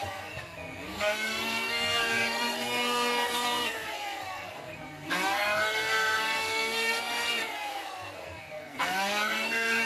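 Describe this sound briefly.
Hitachi (HiKOKI) electric hand planer cutting hard mulawin wood in repeated strokes.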